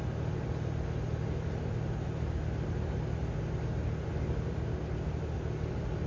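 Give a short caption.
Steady low drone of engine and tyre noise inside a vehicle's cabin while cruising at highway speed.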